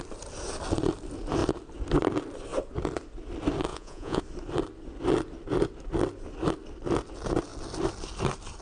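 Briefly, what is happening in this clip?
Refrozen ice chunks coated in matcha powder being bitten and chewed.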